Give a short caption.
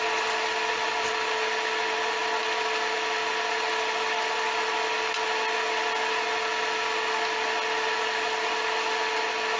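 A steady hum made of several fixed tones, with scattered light clicks and taps from wooden staves and a glue bottle being handled on a workbench.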